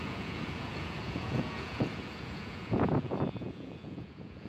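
Passenger train coaches rolling past, steel wheels running on the rails with a steady rumble. Sharp clacks come over the rail joints, with a loud cluster of them about three seconds in.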